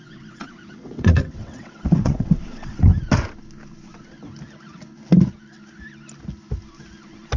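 Irregular thumps, knocks and splashy clatters in a fishing boat while an angler fights a hooked pike, with a faint steady low hum underneath.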